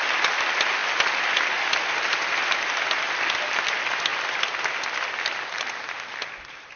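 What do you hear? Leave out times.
Audience applauding.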